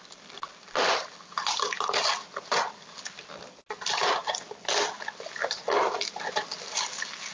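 Plastic instant chow mein packet crinkling and rustling as it is handled, with irregular clicks and knocks; the loudest is a sharp knock about a second in.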